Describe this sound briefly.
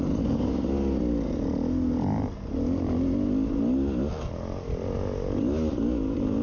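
Enduro motorcycle engine heard close up, revving up and down again and again with the throttle as the bike is ridden, with brief drops in between.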